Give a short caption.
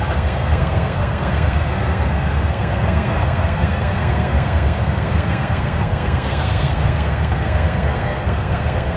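Freight cars of a long mixed freight train rolling past at a distance: a steady, continuous rumble of wheels on the rails, heaviest in the low end.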